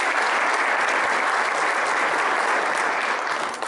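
Audience applauding: a steady round of clapping that fades out near the end.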